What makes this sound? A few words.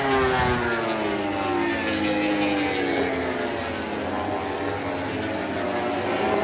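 engine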